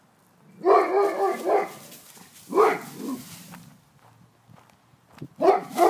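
Large dog barking in loud bursts: a long run of barks about a second in, a single bark near three seconds, and more near the end. The dog is agitated, barking at a neighbour who keeps provoking it.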